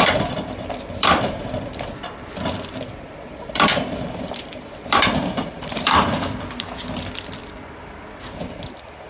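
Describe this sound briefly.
An African grey parrot, wet from a bath, thrashes and flaps in its metal cage, knocking against the bars and the plastic bowls. The result is irregular, clattering knocks and rattles.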